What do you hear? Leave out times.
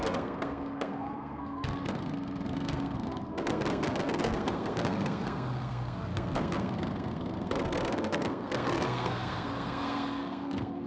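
Fireworks display at its height: many shells bursting in quick succession, the bangs and crackling running together into a continuous loud barrage.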